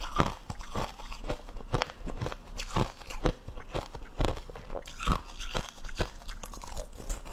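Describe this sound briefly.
A person biting and chewing crushed ice.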